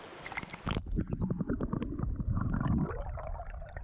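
Stream water heard underwater by a submerged camera: about a second in the sound goes muffled as it dips below the surface, giving way to low gurgling and churning with scattered clicks and knocks.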